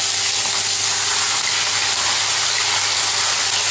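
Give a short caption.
Masala-coated fish slices shallow-frying in oil: a steady sizzle with scattered small pops while the pieces are turned over in the pan.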